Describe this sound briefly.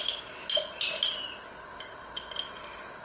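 Kitchenware being handled: dishes, glass and cutlery clinking and clattering in irregular bursts.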